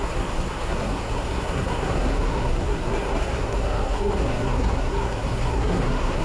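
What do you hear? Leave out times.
Steady wind noise on the camera microphone and the rumble of bicycle tyres rolling on a concrete road at riding speed.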